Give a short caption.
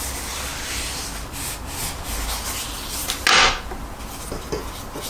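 Scattered knocks and rubbing as thin hand-rolled phyllo pastry is unwound from a long wooden rolling pin and smoothed into a round metal baking tray.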